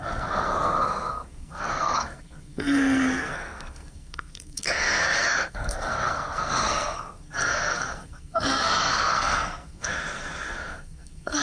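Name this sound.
breathing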